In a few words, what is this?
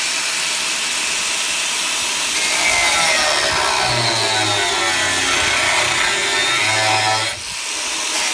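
angle grinder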